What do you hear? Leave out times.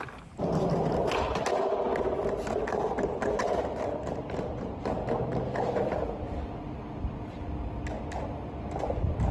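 Skateboard wheels rolling over paving and concrete, broken by repeated sharp clacks and knocks of the board during trick attempts.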